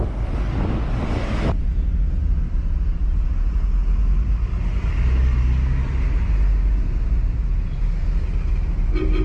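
Riding inside a moving car: wind rushes in through the open window, cutting off abruptly about one and a half seconds in, leaving the low rumble of the engine and road. Near the end a vehicle horn sounds in a quick series of short beeps.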